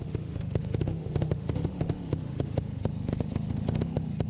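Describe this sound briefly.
Beta trials motorcycle's single-cylinder engine running at low revs.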